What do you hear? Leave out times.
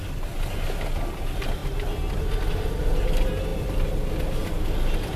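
Van cabin noise while driving: a steady low engine and road rumble.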